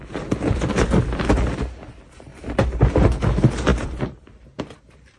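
Cat scrabbling and pouncing on a bed: the sheets rustle with soft paw thumps in two bursts of about two seconds each.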